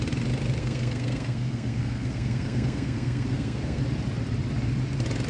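ATV engine running steadily with an even, low hum.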